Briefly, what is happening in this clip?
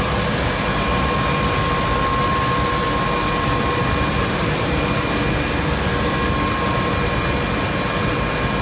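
Steady drone of running factory machinery and ventilation, with a few faint, steady whining tones over it.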